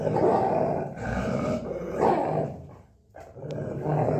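A Rottweiler growling in long rough stretches, breaking off briefly about three seconds in, then starting again.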